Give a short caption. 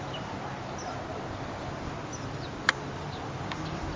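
Steady open-air background noise with scattered faint, short bird chirps.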